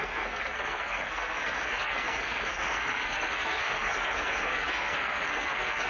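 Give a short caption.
Large concert audience applauding, growing gradually louder.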